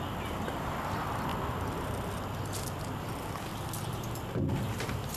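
Steady low hum with one heavy thump near the end: a footstep climbing into a travel trailer.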